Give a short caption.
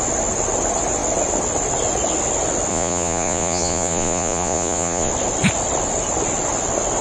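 Insects trilling in one unbroken, high-pitched drone, faint.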